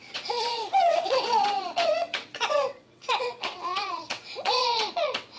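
Baby laughing in several high-pitched bouts, each a string of short rising and falling squeals.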